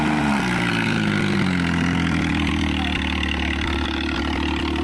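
Mahindra 265 DI tractor's three-cylinder diesel engine running while pulling a disc harrow through tilled soil. Its note drops in pitch over the first couple of seconds, then holds steady.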